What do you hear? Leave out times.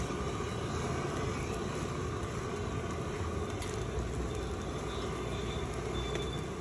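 Rice-flour cake cubes frying in oil on a wide flat pan, a steady sizzle over a constant low roar, with a few light taps of a metal spatula.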